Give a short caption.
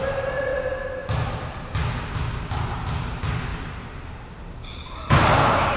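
Volleyball play on a wooden gym floor: irregular thuds of the ball being hit and bouncing, with short high sneaker squeaks, echoing in a large hall.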